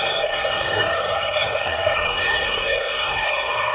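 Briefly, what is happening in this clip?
Several fire engine sirens sounding together as fire trucks drive past.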